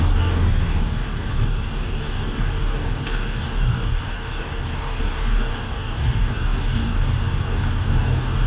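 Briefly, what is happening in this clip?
Honda Gold Wing touring motorcycle engine running on the move, with wind noise, its pitch shifting with speed.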